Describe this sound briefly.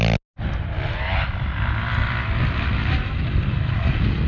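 Motocross dirt bike engines revving up and down, rising and falling in pitch as the bikes ride the dirt track.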